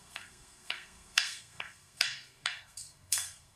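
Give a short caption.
Knife chopping vegetables on a cutting board.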